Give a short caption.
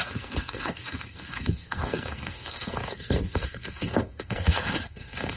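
Paper rustling and crinkling as a large paper wall calendar is handled and turned over, with scattered sharp taps and clicks.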